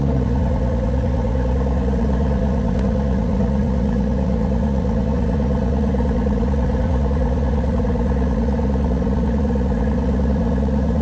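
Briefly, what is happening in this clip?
BMW 340i's 3.0-litre turbocharged inline-six, breathing through a Dinan aftermarket exhaust (midpipes and muffler), starting up.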